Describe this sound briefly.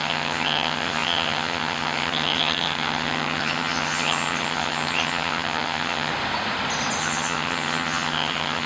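Shallow stream rushing steadily over stones and a small cascade.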